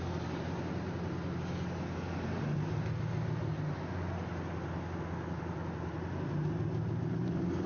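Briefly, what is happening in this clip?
A motor vehicle engine running close by.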